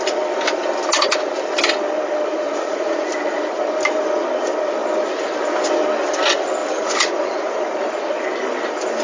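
Scattered light clicks and knocks of hardwood strips and bar clamps being handled and laid out for a glue-up, over a steady low hum; the sharpest knocks come about a second in and about six and a half seconds in.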